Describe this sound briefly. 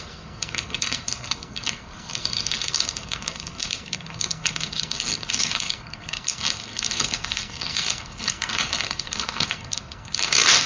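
Clear plastic bag crinkling and rustling as it is worked off and pulled away from a hard plastic gun case, in a long run of small crackles with a few sharper, louder crackles.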